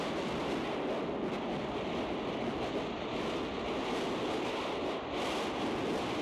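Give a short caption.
Yasur volcano's crater vent erupting.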